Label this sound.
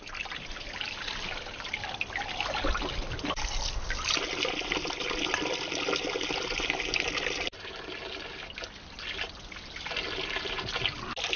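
running water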